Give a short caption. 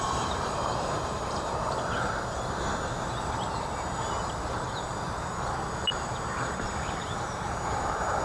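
An E-flite UMX Pitts S-1S micro RC biplane's electric motor and propeller whining in flight.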